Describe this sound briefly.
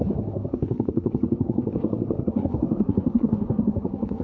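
Helicopter rotor beating in a rapid, even pulse that starts a moment in.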